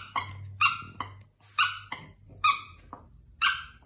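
Squeaker in a hand-stitched plush mammoth dog toy squeezed by hand: a run of short, sharp squeaks, about two a second in an uneven rhythm.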